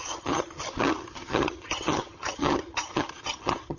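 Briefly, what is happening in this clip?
Close-up crunching and chewing of frozen green ice cubes.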